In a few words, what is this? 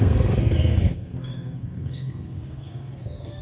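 engine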